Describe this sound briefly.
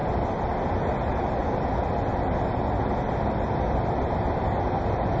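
Steady outdoor background noise with no distinct event.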